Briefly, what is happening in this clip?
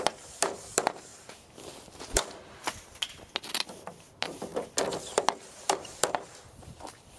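Hockey stick and rubber pucks clacking on outdoor ice during shooting.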